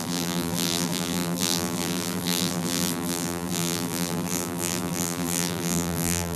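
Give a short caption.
Massage hands rubbing and kneading skin on a thigh.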